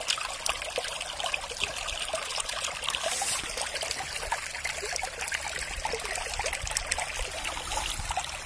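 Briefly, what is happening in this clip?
Shallow stream trickling and babbling over a bed of pebbles and stones: a steady splashing hiss with fine crackles and no deep rumble.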